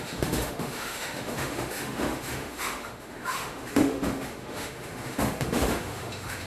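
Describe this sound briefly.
Punches in boxing sparring: gloves landing on gloves, guards and headgear, giving irregular sharp thuds, often in quick clusters of two or three.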